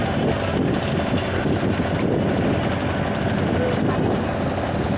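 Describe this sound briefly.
A motorboat engine drones steadily.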